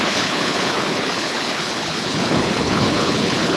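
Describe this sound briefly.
Ocean surf breaking and washing up a sandy beach.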